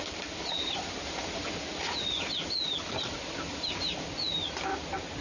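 Small birds chirping nearby: short, high chirps that slide downward, a dozen or so in quick runs, with a few soft knocks in between.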